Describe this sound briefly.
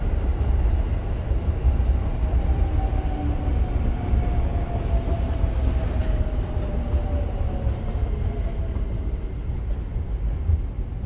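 JR East 205 series electric train running into the platform and braking.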